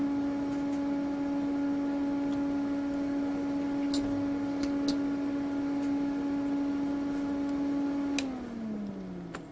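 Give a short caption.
Steady hum of a Hewlett-Packard spectrum analyzer's cooling fan, with a few light clicks and knocks.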